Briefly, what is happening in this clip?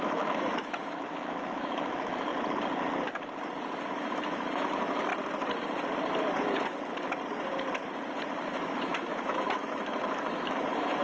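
Small vintage stationary engines running.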